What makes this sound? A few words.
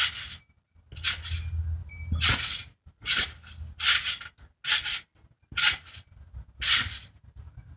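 trampoline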